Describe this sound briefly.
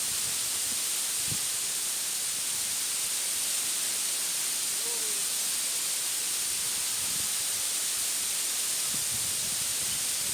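Mumlava waterfall pouring steadily into its pool, a continuous rush of falling water. A few brief low thumps stand out over it.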